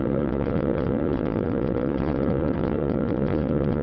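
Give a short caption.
Steady wind rushing over the camera microphone of a road bike at about 35 km/h, a loud even noise with no let-up.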